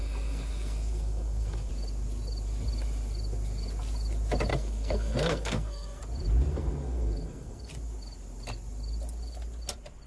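Inside a vehicle's cabin with the engine running: a steady low rumble. There is a cluster of clicks and knocks about four and a half to five and a half seconds in, followed by a low thud. Faint high insect chirps repeat about three times a second.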